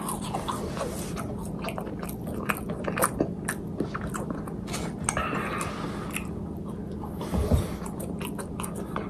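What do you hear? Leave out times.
Close-up chewing and biting of a crispy fried chicken sandwich (McDonald's McCrispy): steady crunching and wet mouth clicks.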